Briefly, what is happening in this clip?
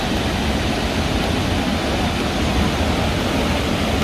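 Steady roar of the Ouzoud waterfalls: an even rush of falling water with no break or change.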